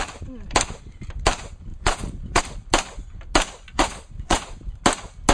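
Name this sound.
gunshot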